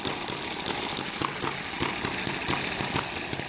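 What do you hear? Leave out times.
M94 model hit-and-miss engine, a small four-stroke gas engine, running with a fast, even train of sharp pops over a steady mechanical clatter.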